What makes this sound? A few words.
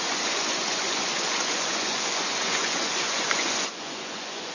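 stream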